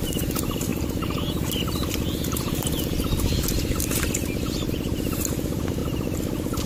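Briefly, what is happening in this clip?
Cast net being handled on sand: soft rustles and scattered sharp clicks over a steady low rumble, with faint high chirps now and then.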